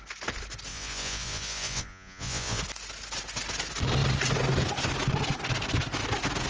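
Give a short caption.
A cloth rag rubbing back and forth over the old wooden chest's lid as a finish is wiped on, in irregular scrubbing strokes.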